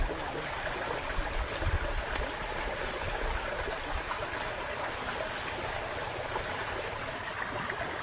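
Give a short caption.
Steady rushing of running water, like a stream, throughout.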